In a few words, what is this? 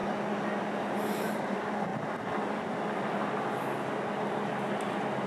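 machinery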